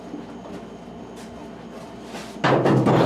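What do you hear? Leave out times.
Hollow knocks and clatter from a plastic ice chest being handled and carried.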